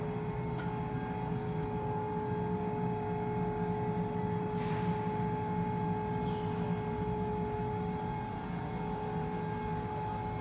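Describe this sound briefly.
PVC sheet extrusion line running.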